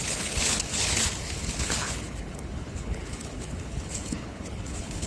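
Rustling, loudest in two swells in the first two seconds, then dying down to a faint hiss with a few light clicks.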